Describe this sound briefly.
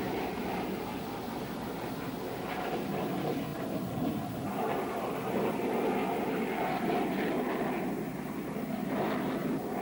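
Steady jet aircraft noise from an F-111's twin turbofan engines, a rumble that swells and eases a little.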